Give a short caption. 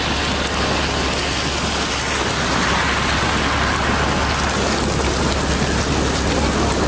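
Heavy thunderstorm rain pouring steadily onto wet pavement, a dense even hiss with scattered sharper ticks of drops and a steady low rumble underneath.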